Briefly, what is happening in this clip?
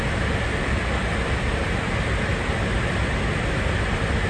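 Steady cabin noise of an Airbus A350 airliner at cruise altitude: a constant, even rush, strongest in the low end.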